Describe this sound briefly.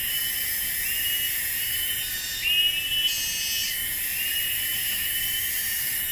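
Night insect chorus: a steady high-pitched shrill.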